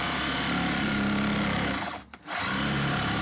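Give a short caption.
Loud electric drill boring holes into bamboo, running steadily in long bursts.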